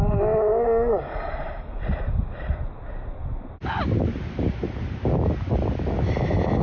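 A woman's drawn-out, wavering vocal exclamation, then from about halfway through, wind buffeting the microphone.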